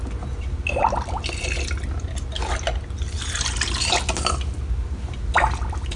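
Battery hydrometer being rinsed in a plastic tub of water: a few short splashes and drips as water is drawn in and squirted out through the tip, over a steady low hum.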